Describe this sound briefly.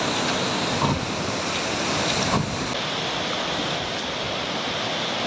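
Swollen river in flood, fast brown water rushing through and past barrage gates: a steady, loud roar of turbulent water.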